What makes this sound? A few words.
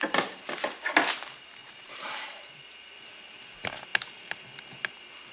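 packaging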